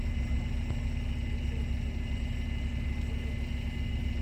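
A red London double-decker bus moving off from a stop, with a steady hum: a high whine over a low rumble.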